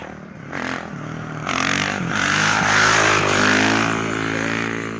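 Dirt bike engine running hard at high revs, growing louder to a peak about three seconds in and then easing off as it passes by.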